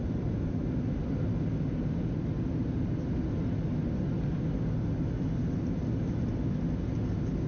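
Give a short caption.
Steady cabin noise of a Boeing 737-800 in flight, from its CFM56 engines and the airflow, heard from a window seat.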